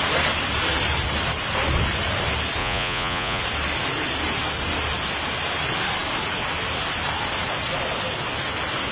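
Heavy rain falling onto flooded pavement and standing water, a steady dense hiss of splashing drops.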